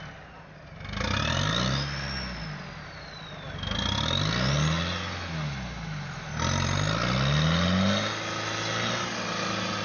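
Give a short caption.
Toyota Land Cruiser 70-series engine revved hard over and over, rising and falling.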